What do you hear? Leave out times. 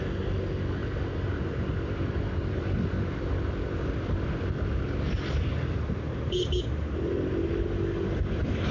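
Motorcycle engine running steadily while riding along a road, with road and wind noise.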